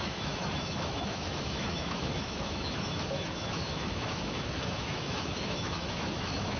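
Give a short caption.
Sawmill lumber-handling machinery running: a chain transfer conveyor carrying boards past a fencing and positioning unit, making a steady, dense rattle and clatter with a faint high whine.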